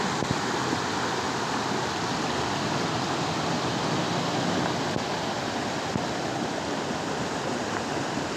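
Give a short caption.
River water rushing over rocky rapids and small cascades: a steady hiss of flowing water, with scattered short sharp clicks and knocks.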